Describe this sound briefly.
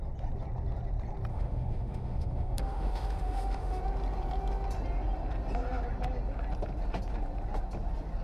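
Steady engine and road rumble heard inside the cabin of a moving bus, heavy in the low range.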